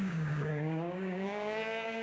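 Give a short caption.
Rally car engine revving hard on a tight street stage.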